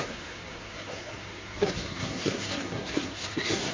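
Hands working polystyrene foam packing and a cardboard box open to get a new three-jaw lathe chuck out: scattered short scrapes, rubs and knocks of foam and cardboard, over a steady low hum.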